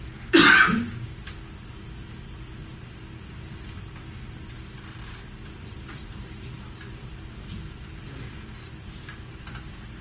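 A single loud cough, about half a second long, just under a second in, followed by quiet room tone with a faint steady hum and a few faint clicks.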